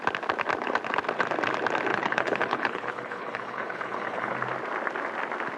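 Crowd applauding: dense clapping at first that settles into a softer, even patter in the second half.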